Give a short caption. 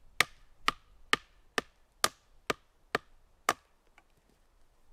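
Wooden poles being hammered with a hand tool while building a pole frame.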